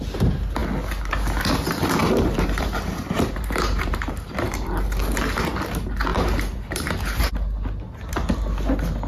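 Cardboard toy box being opened and its plastic contents handled: irregular crinkling and rustling with small knocks and clicks.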